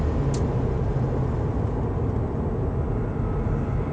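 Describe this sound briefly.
Steady low rumble of a car's engine and road noise heard inside the cabin while driving.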